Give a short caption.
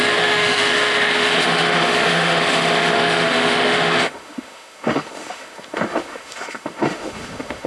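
Outboard motor running at a steady speed, pushing an inflatable boat across choppy water.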